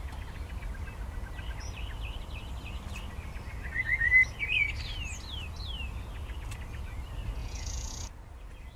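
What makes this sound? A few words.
birds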